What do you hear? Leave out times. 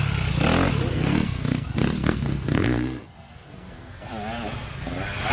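Dirt bike engines revving hard with quick throttle blips, the pitch wavering up and down.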